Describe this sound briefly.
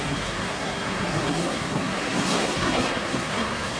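Backhoe loader's diesel engine running loudly.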